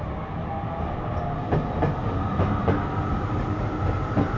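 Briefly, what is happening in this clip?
JR Kyushu Series 817 electric train running past.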